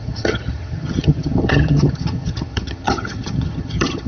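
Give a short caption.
Pickleball rally: sharp pops of paddles hitting the hard plastic ball, mixed with the ball's bounces on the court.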